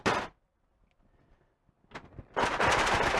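Metal transmission parts clattering as they fall and tumble while the tail shaft housing is worked off a Saginaw four-speed case. A couple of sharp knocks come right at the start, then quiet, then from a little past halfway a loud, fast rattling clatter of metal on metal.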